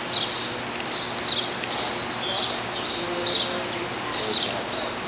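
A small bird chirping repeatedly, a short high chirp about once a second, sometimes two close together.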